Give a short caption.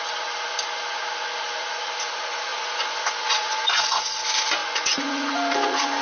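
Hot oil sizzling faintly in a small rectangular pan on a gas hob, with light clicks of chopsticks on the pan.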